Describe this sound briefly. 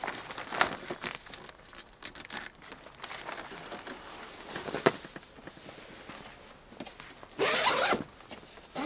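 Zipper on a Thule Foothill rooftop tent's fabric window being worked, with fabric rustling and clicks.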